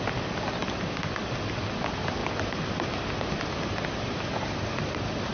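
Outdoor ambience: a steady hiss with many scattered, irregular sharp ticks and clicks, a few of them louder.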